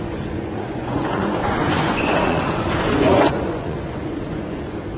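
Table tennis rally: a celluloid ball clicking off rackets and table about half a dozen times in quick succession, echoing in the sports hall, then stopping abruptly.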